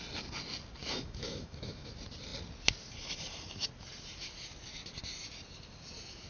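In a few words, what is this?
scratching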